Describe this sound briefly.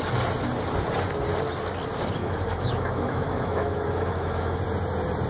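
Caterpillar tracked hydraulic excavator's diesel engine running under load as its bucket tears apart a wooden house, with scattered cracks of splintering timber and falling debris.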